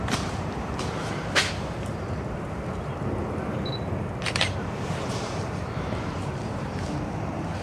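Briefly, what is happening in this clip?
Handling noise of a handheld camera: a few sharp clicks.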